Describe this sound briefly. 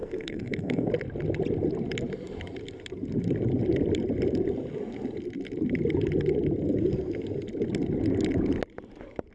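Underwater sound picked up by a submerged camera.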